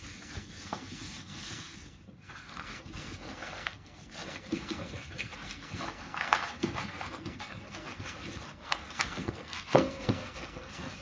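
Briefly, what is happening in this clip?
Green latex 360 modelling balloon being worked by hand.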